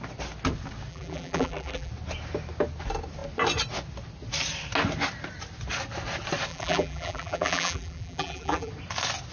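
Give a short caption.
Kitchen knife cutting through watermelon rind and flesh, with irregular knocks of the blade against the wooden table and clinks as the slices drop into a stainless steel bowl.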